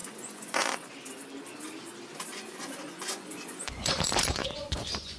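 Scattered small clicks and a short rustle about a second in, then a burst of rubbing, crackling and low knocks near the end as a clip-on microphone is handled.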